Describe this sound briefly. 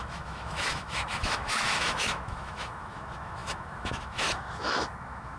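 Knocks and rustles as the quadcopter and its onboard camera are handled and set down on grass.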